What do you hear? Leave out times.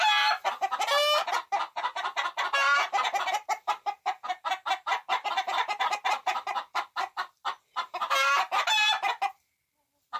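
A flock of chickens clucking continuously, many short overlapping calls from hens and roosters.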